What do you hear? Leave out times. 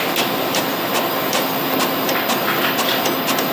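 Laser eye surgery equipment running with a steady mechanical hum, broken by scattered irregular clicks and taps.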